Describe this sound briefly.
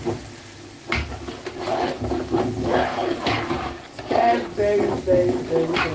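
A long metal spoon scraping and stirring a thick pepper-and-tomato stew base in a large aluminium pot, in irregular repeated strokes over the sizzle of the frying oil.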